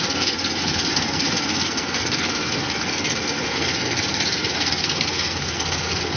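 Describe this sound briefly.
Diesel engines of Kubota rice combine harvesters running steadily as they drive through a wet rice paddy.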